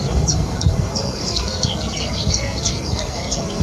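Small songbirds singing, a dense run of short high chirps and sweeping notes, over a steady low rumble.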